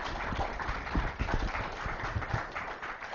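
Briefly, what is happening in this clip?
Audience applauding, many hands clapping at once, starting a moment in.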